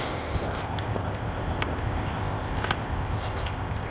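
Low steady outdoor background noise with three faint clicks about a second apart, from handling a spinning rod and reel while a hooked fish is snagged in a root.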